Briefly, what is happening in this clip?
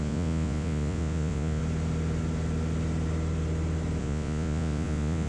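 Piper PA-38 Tomahawk's four-cylinder Lycoming engine and propeller heard from inside the cabin, running at steady power in a constant, even drone as the plane climbs out after a touch-and-go.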